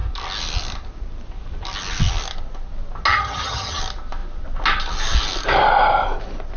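Hand ratchet clicking in a series of short strokes as main bearing cap bolts are run down, about six bursts of ratcheting a second or so apart.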